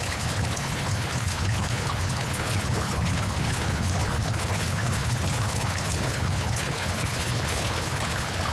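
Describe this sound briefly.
Steady rain falling: an even hiss with a low rumble underneath and many small, sharp ticks of single drops striking.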